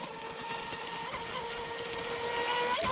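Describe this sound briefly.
Custom Pro Boat Sonicwake 36 RC speedboat running on the water: the steady high whine of its Leopard 4074 1800kv brushless motor and propeller.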